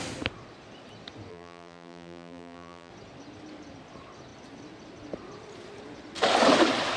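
A rush of water noise cuts off abruptly about half a second in. About six and a half seconds in, a cast net lands on a still river pool with a brief, loud splash.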